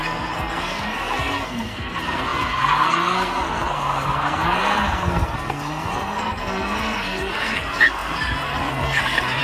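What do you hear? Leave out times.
Drift car's engine revving up and down over and over as the throttle is worked through repeated slides, with tyres squealing and scrubbing on the tarmac.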